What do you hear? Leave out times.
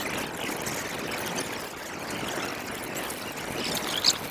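Large driftwood bonfire burning: a steady rushing crackle with a few sharp pops.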